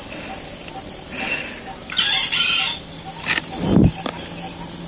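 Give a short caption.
Rooster crowing played from a small lure speaker, several crows in a row, faint against the background.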